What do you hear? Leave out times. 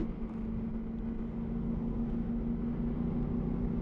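Sport motorcycle engine cruising at a steady pace, heard from the rider's seat with wind rush.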